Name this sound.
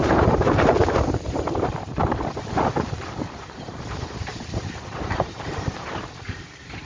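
train coaches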